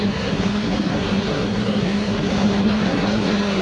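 Steady drone of a piston aircraft engine, a strong low hum over a rushing noise.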